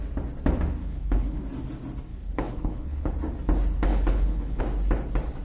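Chalk on a blackboard as words are written: an irregular string of short taps and scratches.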